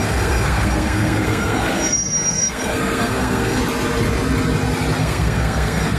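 Class 56 diesel locomotive's Ruston-Paxman V16 engine working as it pulls away slowly with a heavy freight train, a steady low, pulsing throb. A brief louder moment with a short high beep comes about two seconds in.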